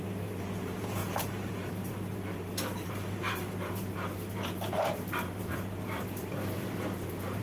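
Knife cutting through a snake gourd on a wooden chopping board: a handful of short, soft cutting strokes over a steady low hum, the loudest stroke a little past the middle.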